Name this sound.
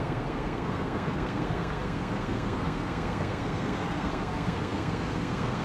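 water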